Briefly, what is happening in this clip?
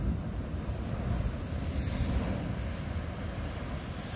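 Ocean surf washing and breaking against a rocky shoreline, a steady rushing wash with a deep rumble and wind on the microphone.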